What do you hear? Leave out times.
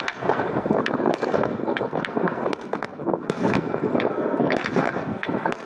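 Professional fireworks display going off: many sharp cracks and bangs in quick, irregular succession over a continuous haze of sound.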